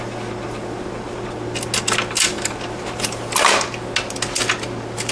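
RCA Victor Orthophonic SHF-7 console's automatic record changer cycling to drop a record onto the platter: a string of sharp mechanical clicks and clacks over a steady motor hum, the loudest clack about two-thirds of the way through.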